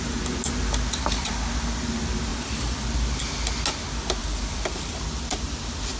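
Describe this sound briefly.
Small metal parts clicking and tapping as a model live-steam locomotive's coupling rods, crosshead and screws are fitted by hand. Scattered sharp ticks come over a low background.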